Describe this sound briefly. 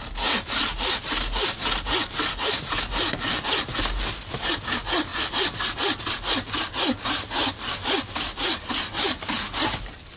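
Wood being cut with a hand saw in two long runs of steady back-and-forth strokes.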